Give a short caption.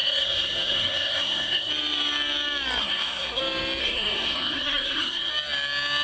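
Nitro-powered RC helicopter running at high revs through aerobatic manoeuvres, with engine and rotors together. The pitch dips and recovers several times as the load changes, over a steady high whine.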